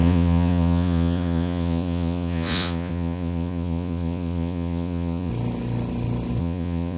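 Electric pond aeration compressors running, a steady low hum that pulses evenly at about four beats a second. A short burst of noise about two and a half seconds in.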